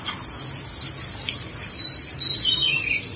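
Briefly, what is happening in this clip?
Small birds chirping intermittently.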